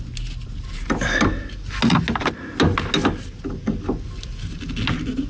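Scattered sharp clicks and knocks of brass propane fittings being handled as a flared gas line is reconnected, in a quick run around one and a half to two and a half seconds in and once more near the end.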